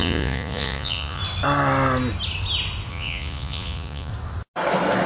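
Outdoor nature ambience: birds chirping again and again, with two low drawn-out animal calls about two seconds apart, the first falling in pitch, over a steady low rumble. Near the end the ambience drops out for a moment and a hissier background takes over.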